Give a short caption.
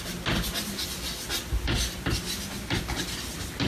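Chalk writing on a chalkboard: faint, irregular taps and short scratches as words are written out.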